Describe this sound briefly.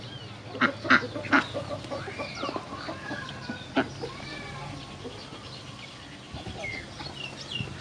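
Chickens clucking among a flock of domestic ducks feeding.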